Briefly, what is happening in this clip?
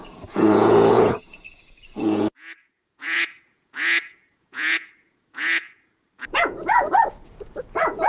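A run of different animals' calls.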